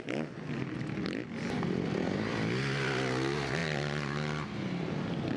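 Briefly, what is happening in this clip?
Several off-road motorcycle engines running hard, their pitch repeatedly climbing and dropping as the riders accelerate and shift through the track.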